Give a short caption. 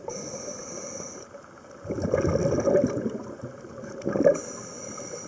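Scuba diver breathing through a regulator underwater: a short hiss of air on each inhale.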